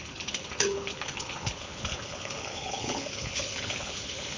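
Dried fryum snack wafers deep-frying in hot oil in a wok: a faint, steady sizzle with scattered small crackles and clicks.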